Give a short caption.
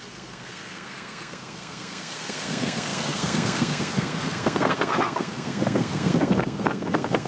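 Car tyres running through shallow floodwater over the road, heard from inside the cabin.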